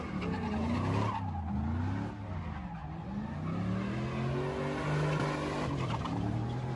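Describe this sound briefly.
A car engine revving hard, its pitch rising and falling again and again, with tires skidding on pavement.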